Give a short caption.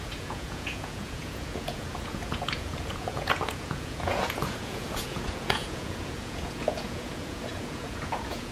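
Black-capped capuchin monkey sucking juice from the spout of a plastic sippy cup: soft wet sucks, lip smacks and tongue clicks at irregular moments.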